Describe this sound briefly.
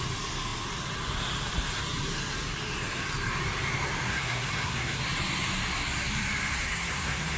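Handheld hair dryer blowing steadily on its motor and fan, a continuous rushing hiss.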